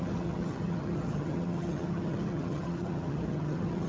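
Steady low hum with a rushing background noise from room machinery, unchanging throughout.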